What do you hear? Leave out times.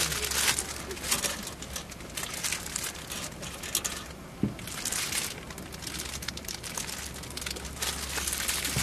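Hands handling camp cooking gear: a few sharp metallic clicks and taps of utensils set down and picked up.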